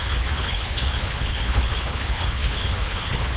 room window, Gojo Guest House Annex, Kyoto - nocturnal, rain
wooden house, tight arrangement of roofs, a bit steeply area